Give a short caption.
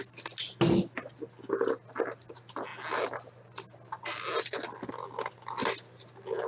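Plastic shrink-wrap crinkling and tearing and a cardboard sleeve sliding off as a sealed 2014-15 The Cup hockey box is opened by hand. Irregular rustles and handling knocks.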